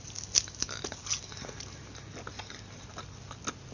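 A person chewing pandesal bread rolls: faint, irregular small clicks and mouth noises.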